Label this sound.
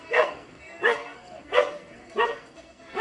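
dog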